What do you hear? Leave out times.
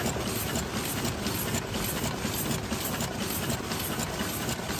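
Mingguo paper cup making machine running at production speed: a steady mechanical clatter of rapid, evenly repeating clicks over a constant running noise, with a faint steady whine.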